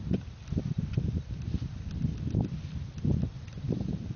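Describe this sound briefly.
Skis running through snow with wind buffeting the microphone, a skier on the move downhill: an uneven low rumble with irregular thumps from the turns.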